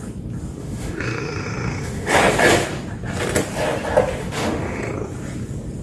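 Domestic tabby cat purring steadily, with a louder rustle about two and a half seconds in and a few smaller ones after it as the cat shifts about in a cardboard box.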